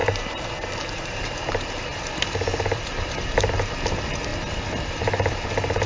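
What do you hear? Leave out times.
A small vehicle rolling slowly along a concrete street, with irregular rattles and knocks as it rides over the pavement.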